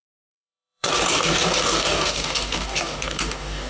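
Silence for about a second, then a domestic sewing machine stitching: a fast, even clatter of needle strokes that fades as the machine slows, with one sharp click near the end.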